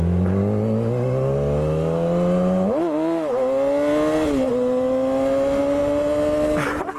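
Yamaha YZF-R6 sportbike's inline-four engine pulling away under acceleration, its pitch rising steadily for about three seconds. It changes gear in two quick dips of pitch, then runs steadily at cruising speed.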